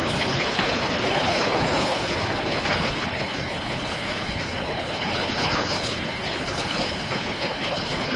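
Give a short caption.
KiwiRail train's wagons rolling steadily past, with sharp wheel clicks over the rail joints and a faint high squeal from the wheels.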